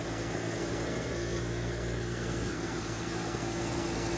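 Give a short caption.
Massey Ferguson 385 tractor's four-cylinder diesel engine running steadily under load, driving a wheat thresher through its PTO shaft, with the thresher's drum and belts running alongside.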